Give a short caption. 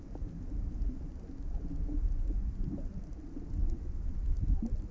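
Muffled low rumble and sloshing of water heard by a camera submerged in its waterproof housing.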